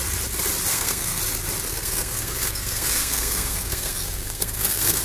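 Thin polythene bag rustling and crinkling as it is handled and stretched around a metal cylinder, over a steady low background hum.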